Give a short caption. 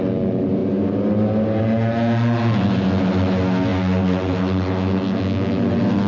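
MotoGP racing motorcycle engines at high revs during free practice.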